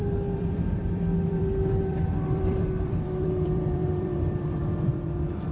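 Airbus A320 cabin noise over the wing while the airliner slows on the runway after landing: a steady low rumble with a whine from the engines that slowly falls in pitch as they spool down.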